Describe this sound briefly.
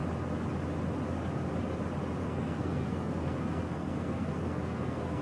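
Heavy vehicle engine running steadily under way.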